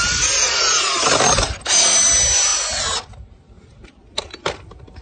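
Cordless drill driving a wood screw into a 2x4 corner joint: the motor whines up and runs hard for about two seconds, stops briefly, then runs again for about a second to seat the screw. Two short knocks follow near the end.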